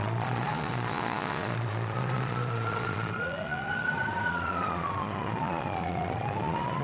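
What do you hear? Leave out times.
Sirens of several airport crash fire tenders sounding together over their engines.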